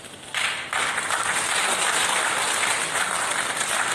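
Audience applauding, breaking out suddenly about half a second in and carrying on as a dense stretch of many hands clapping.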